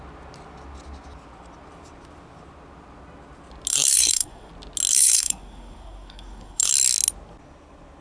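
Wooden ratchet-and-pawl of a laser-cut plywood model's spring motor clicking rapidly as the mechanism is turned, in three short bursts of about half a second each.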